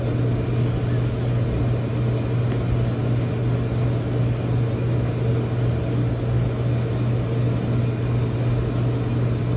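A steady low hum with a faint hiss, even and unbroken throughout, like a machine running in the room.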